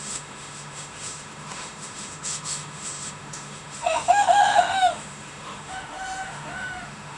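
A rooster crows once, about three and a half seconds in, a loud call of roughly a second, followed by a fainter, shorter call. Soft pats of hands on skin come before it.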